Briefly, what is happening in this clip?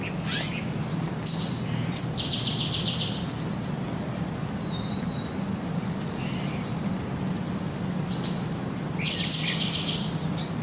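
Birds chirping: short, sharp high chirps scattered throughout.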